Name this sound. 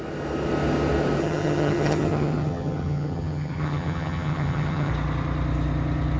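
diesel engine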